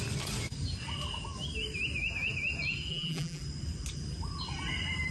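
Small birds singing in the trees: short chirps, a quick warbling trill of repeated up-and-down notes about one and a half seconds in, and a brief whistled phrase near the end, over a steady low outdoor rumble.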